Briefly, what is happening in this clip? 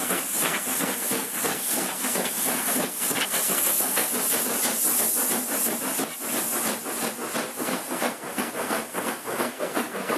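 Loose-coupled freight wagons clattering past, their wheels clicking rapidly over the rail joints.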